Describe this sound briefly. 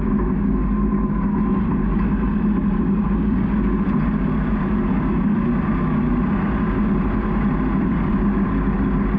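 Off-road race truck's engine running, a steady loud drone with little change in pitch.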